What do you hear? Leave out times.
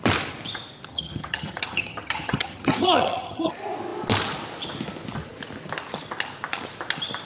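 Table tennis rallies.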